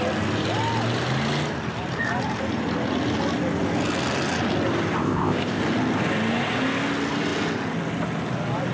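A field of dirt-track cruiser-class race cars running laps together, their engines loud and continuous, with pitch rising and falling as the cars accelerate and pass.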